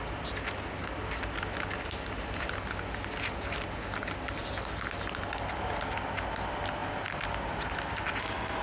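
Clear plastic water squishy being squeezed in the hand: faint, irregular crinkling and crackling of the plastic skin.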